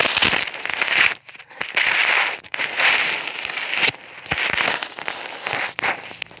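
Tokay gecko hissing in a series of about six harsh, breathy bursts with short gaps between them, mouth gaped wide in a defensive threat. A few knocks at the start.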